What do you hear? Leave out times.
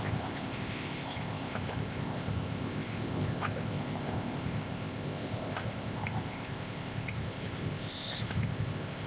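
Steady high-pitched drone of an insect chorus over quiet calm-water ambience, with a few faint light clicks and pops scattered through it.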